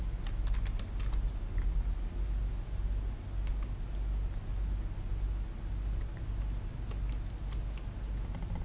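Computer keyboard keys clicking in scattered short runs of keypresses, over a steady low hum.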